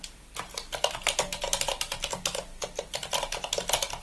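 Typing on a computer keyboard: a quick, irregular run of key clicks.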